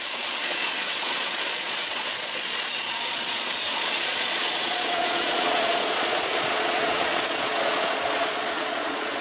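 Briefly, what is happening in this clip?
A train approaching and passing by on the rails.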